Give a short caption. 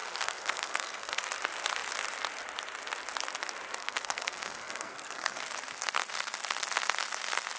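Heavy rain, a steady dense patter of drops close to the microphone.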